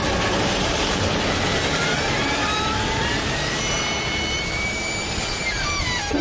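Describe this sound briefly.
A steady hissing wash of noise, an ambient passage in a raw black metal recording.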